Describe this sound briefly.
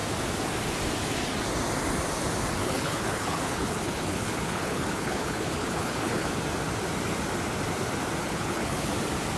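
Whitewater river rapids rushing, a steady, dense wash of water sound like white noise.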